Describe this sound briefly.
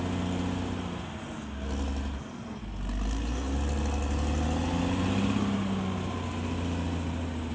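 CAT D6R XL bulldozer's diesel engine working under load as the dozer pushes soil. Its pitch sags and climbs back up several times as the load and direction change, with a few sharp clanks.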